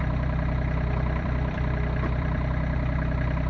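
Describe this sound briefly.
RK25 compact tractor's diesel engine running steadily while its BH6.7 backhoe digs, with a higher whine that comes and goes several times.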